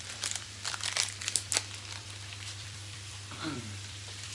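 Magic Sarap seasoning sachet crinkling as it is handled and torn open, with several sharp crackles in the first two seconds, over a steady low hum.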